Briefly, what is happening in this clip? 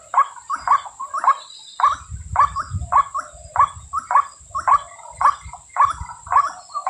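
White-breasted waterhen calls.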